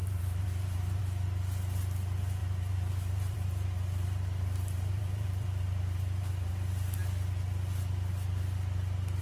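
Truck engine idling steadily, a low even hum with no change in speed.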